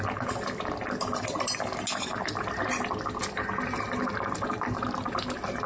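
Thick mustard-poppy fish curry simmering in a pot, a dense irregular patter of small bubbling pops, with a few louder clicks now and then.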